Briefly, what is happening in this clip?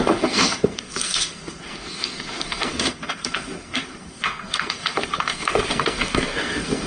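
Irregular sharp clicks and knocks of plastic and metal as a Honda Insight IMA battery module is handled and worked on by hand on a concrete floor, its connectors and frame being unclipped and shifted.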